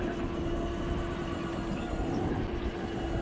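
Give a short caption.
Go-kart running on track, heard from on board: a steady hum that holds one pitch throughout over a continuous rattling rumble of the kart and its tyres.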